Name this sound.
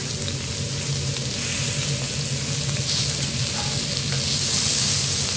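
frying food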